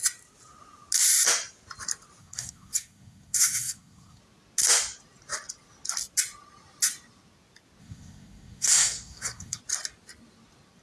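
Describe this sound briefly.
FED 3 35mm rangefinder camera being wound and fired over and over with its back off.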